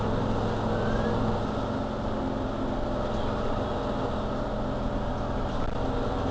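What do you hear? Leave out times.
Mercedes-Benz Citaro G C2 articulated city bus's diesel engine idling steadily at a standstill: a constant low drone with a thin steady whine above it.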